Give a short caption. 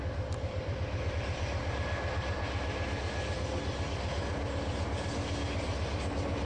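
Amtrak passenger train led by a GE Genesis diesel locomotive, its engine droning as the train approaches and passes.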